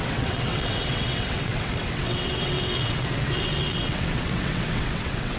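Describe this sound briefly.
Fountain jets splashing into the basin, a steady rain-like hiss, over the low rumble of motorbike traffic.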